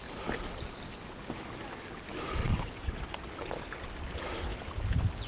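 Footsteps of a hiker walking a stony forest path: soft crunches and swishes roughly every two seconds, with a few sharp clicks of stones and heavier footfalls about two and a half and four and a half seconds in.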